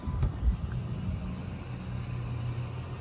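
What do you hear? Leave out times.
The pickup's door being opened.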